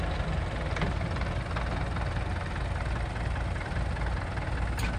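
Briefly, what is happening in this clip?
UTB tractor's diesel engine running steadily, driving a Greenland round baler.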